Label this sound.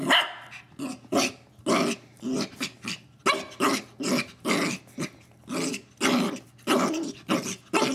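dog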